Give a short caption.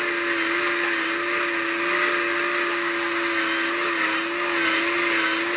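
Heavy dump truck's diesel engine running steadily under load: a constant drone with a steady whine over a wide hiss.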